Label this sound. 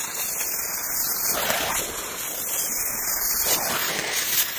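metal clinking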